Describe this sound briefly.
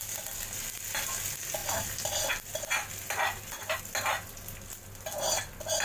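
Hot oil tempering of mustard seeds, dried red chillies and curry leaves sizzling and crackling in a small pan, with a steel spoon stirring and scraping against the metal.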